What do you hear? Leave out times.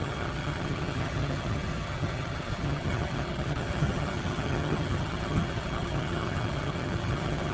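Honda ADV160 scooter's single-cylinder engine running steadily under way, with wind buffeting the microphone.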